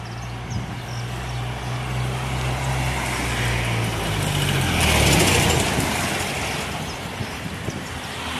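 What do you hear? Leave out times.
Road traffic: several cars drive past one after another, each rising and fading as it goes by.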